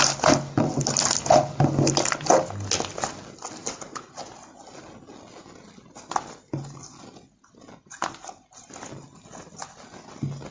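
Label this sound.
slime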